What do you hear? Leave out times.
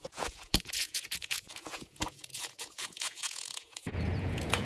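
Running shoes being pulled off over a doormat and socks peeled off: a run of irregular scuffs, lace and fabric rustles and sharp little crackles.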